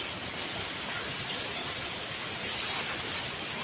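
A faint, steady high-pitched drone of insects trilling, unbroken throughout.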